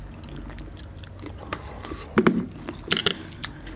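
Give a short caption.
Close-up mouth sounds of people biting and chewing grapes and pomegranate seeds: scattered crisp crunches and wet clicks.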